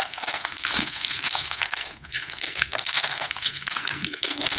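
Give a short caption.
Thin translucent plastic wrapper crinkling and crackling in the fingers as a small charging cable is unwrapped from it: a continuous run of quick crackles.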